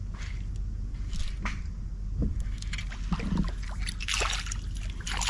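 A small hooked snapper splashing at the water's surface as it is reeled in to the kayak, the splashes coming thickest near the end. A few light knocks and clicks in between.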